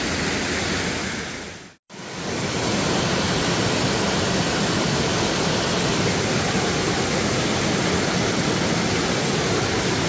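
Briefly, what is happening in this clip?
Waterfall rushing down rock ledges: a loud, steady wash of falling water.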